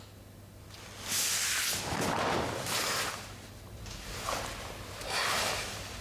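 A karateka's forceful, hissing Gōjū-ryū kata breathing: two long exhalations about four seconds apart, with a couple of sharp snaps of movement shortly after the first.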